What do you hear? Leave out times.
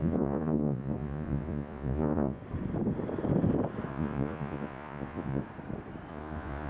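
Outdoor street noise.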